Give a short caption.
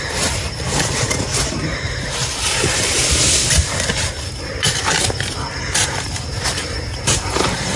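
Shovel and mattock digging into packed clay soil.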